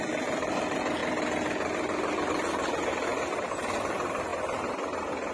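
Sonalika Tiger tractor's diesel engine running steadily as the tractor drives.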